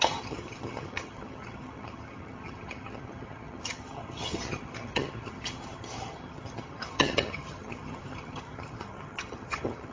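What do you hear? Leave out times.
Close-up eating sounds: a spoon clinking and scraping against a stainless steel mixing bowl and a small serving bowl, with chewing of mixed rice bibimbap.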